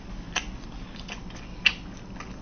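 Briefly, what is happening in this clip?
Close-miked chewing of crunchy food, with scattered wet crunches and mouth clicks.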